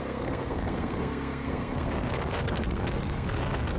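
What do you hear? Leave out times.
Quad (ATV) engine running steadily as the machine is ridden, very loud, with wind buffeting the phone's microphone.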